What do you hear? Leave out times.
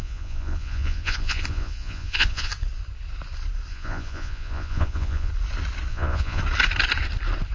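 Wind buffeting the pole-held camera's microphone during a snowboard run, a steady low rumble, with the board sliding and scraping over thin snow.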